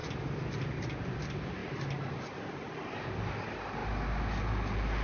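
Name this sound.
knife chopping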